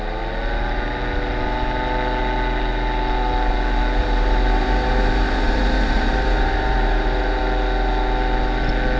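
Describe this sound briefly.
Paramotor engine and propeller running steadily in flight, a continuous drone.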